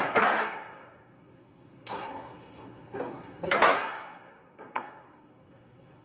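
A series of loud bangs and slams made as a noise distraction, about six of them, the loudest right at the start and about three and a half seconds in. Each rings out in the echo of a large, hard-walled store hall.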